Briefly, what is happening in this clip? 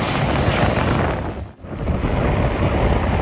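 Aircraft engine noise from an airshow flypast, a steady rumbling roar.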